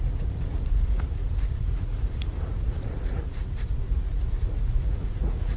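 Teeth of a fine-tooth plastic comb scratching across the scalp through short, tightly coiled hair, loosening dandruff flakes, in short, faint strokes.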